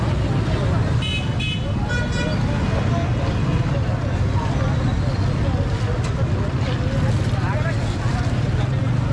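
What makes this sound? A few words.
traffic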